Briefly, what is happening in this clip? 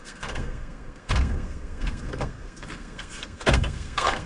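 Bare feet walking across a wooden plank floor.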